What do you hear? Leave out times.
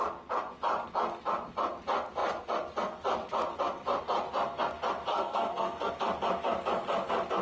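DCC sound decoder in a model BR 'Britannia' steam locomotive playing its exhaust chuffs as the engine pulls away.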